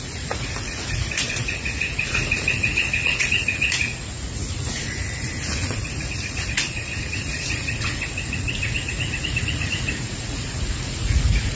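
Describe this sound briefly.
Insects and birds in a tropical swamp.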